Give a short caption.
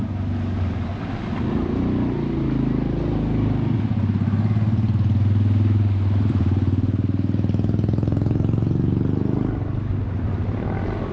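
Engine of a motorcycle tricycle running close by as it drives through floodwater, with water splashing off its wheels.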